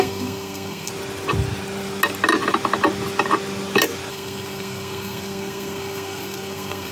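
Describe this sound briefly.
Adjustable wrench clinking against a threaded pipe fitting on an air compressor's finned cylinder head as the fitting is loosened.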